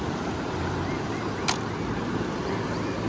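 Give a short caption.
Steady rushing of a flowing river.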